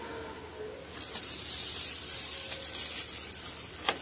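Clear plastic wrapping of bagged Christmas picks crinkling and rustling as it is handled, building about a second in and fading near the end.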